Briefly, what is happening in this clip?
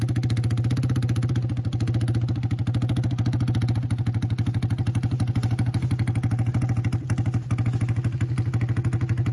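Yamaha Raptor drag quad's engine idling steadily.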